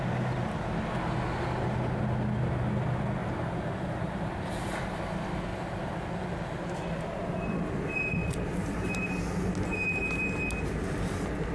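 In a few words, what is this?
freight train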